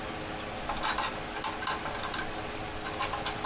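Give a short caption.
Small clicks and taps of hands and hardware working on a newly fitted aluminum radiator, coming irregularly and in a few quick clusters, over a faint steady hum.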